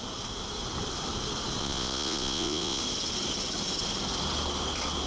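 PCC streetcar passing close by, its wheels running on the rails and its motors rumbling, growing louder as it comes alongside.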